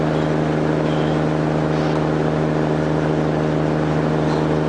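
Tugboat's diesel engine running steadily under load while towing, a constant low drone with a steady hum.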